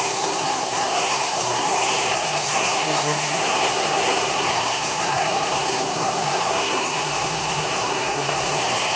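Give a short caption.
Chainsaw engine running steadily off-camera, its pitch wavering slightly as the engine speed drifts.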